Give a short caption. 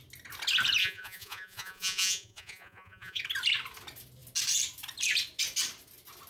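A flock of budgerigars chattering, with constant overlapping warbles, chirps and squawks.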